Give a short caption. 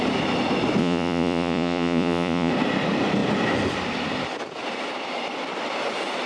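JR Freight electric freight train passing through the station.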